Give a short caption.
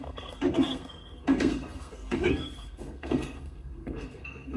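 Home weight bench's leg-extension arm loaded with iron weight plates, creaking and clinking with each repetition.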